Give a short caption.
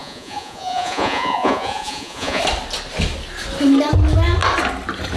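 Kitchen sounds.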